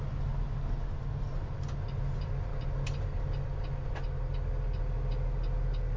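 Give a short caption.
Peterbilt semi truck's diesel engine running at a steady low drone, heard from inside the cab while driving.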